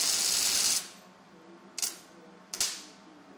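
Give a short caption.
MIG welding arc crackling on steel while a nut is welded onto a steel tube.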